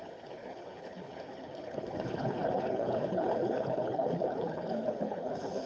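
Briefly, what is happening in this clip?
Scuba diver breathing through a regulator underwater. Each breath is a short hiss.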